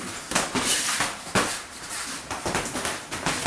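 Boxing gloves landing during sparring: an irregular run of sharp smacks and thuds, a few each second, in a small room.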